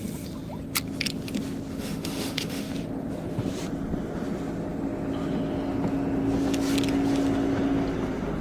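Small outboard motor on an inflatable boat running at low speed, a steady drone that grows louder in the second half and steps up slightly in pitch near the end. A few sharp clicks sound over it in the first half.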